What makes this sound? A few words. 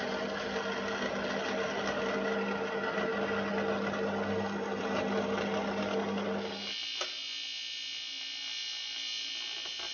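bandsaw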